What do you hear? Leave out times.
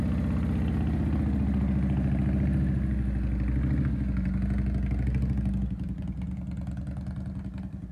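1990 Harley-Davidson FLH's Evolution V-twin idling.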